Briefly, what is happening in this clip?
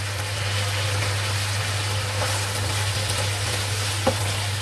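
Chicken and vegetables sizzling as they fry in a pan, stirred with a wooden spatula that knocks against the pan now and then, over a steady low hum.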